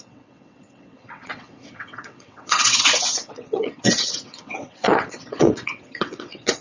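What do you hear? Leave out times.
A person chewing a mouthful of taco salad with crisp tortilla strips.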